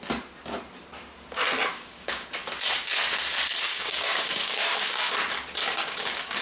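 A foil trading-card booster pack being torn open and crinkled in the hands: a few light clicks, then a dense run of crackling rustle from about one and a half seconds in until shortly before the end.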